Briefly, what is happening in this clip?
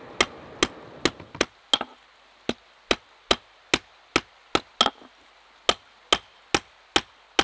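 Blacksmith's hand hammer striking hot mild steel on a small block anvil.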